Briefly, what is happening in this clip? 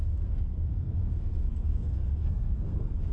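Renault car driving, heard from inside the cabin: a steady low rumble of engine and tyre noise.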